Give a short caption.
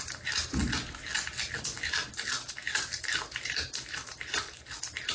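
Domestic cat chewing a raw duck foot: a quick, irregular run of crunches and wet clicks from teeth working on skin and small bones.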